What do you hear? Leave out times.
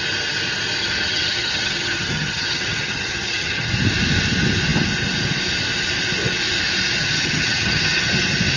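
Steam locomotive standing and venting steam: a steady, loud hiss.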